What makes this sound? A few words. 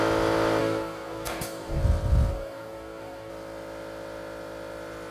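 air compressor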